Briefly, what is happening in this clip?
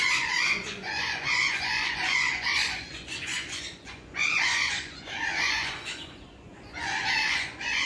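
Many parrots screeching and squawking at once, harsh calls overlapping almost without a break, with a few short lulls.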